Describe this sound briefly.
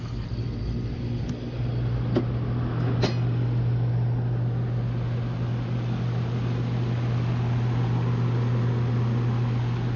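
Heat pump outdoor unit running after power is switched back on: a steady low hum with the rush of air from the freshly replaced condenser fan motor and blade.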